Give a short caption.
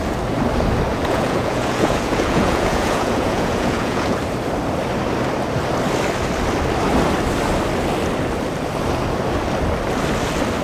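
Waves surging and breaking over jetty rocks, with wind buffeting the microphone.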